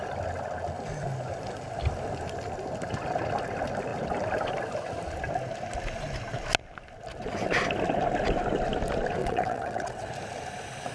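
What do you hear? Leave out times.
Underwater sound of a scuba diver's regulator breathing: steady bubbling and gurgling of exhaled air, muffled through a waterproof camera housing, with a few small clicks.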